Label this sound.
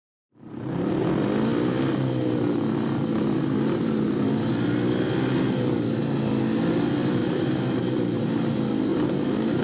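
motorcycle engine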